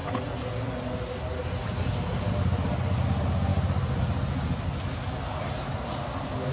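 Insects chirring steadily in forest undergrowth: a continuous high buzz with a rapid pulsing chirp beneath it. Near the end, leaves rustle as a macaque moves through the undergrowth.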